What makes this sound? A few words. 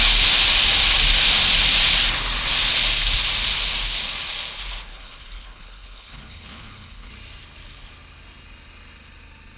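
motorcycle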